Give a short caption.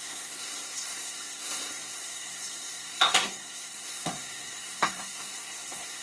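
Liquid bubbling in a stainless steel pot on a gas stove, with a steel ladle stirring and clinking against the pot now and then.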